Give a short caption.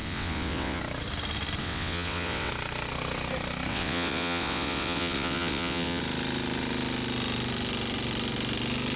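Quad bike (ATV) engine running at low revs while the machine crawls along a rough, muddy trail.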